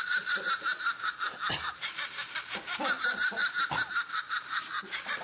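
People laughing: a long run of quick, high-pitched snickers.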